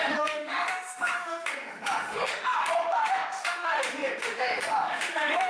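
A man's preaching voice over steady rhythmic hand clapping, about three claps a second.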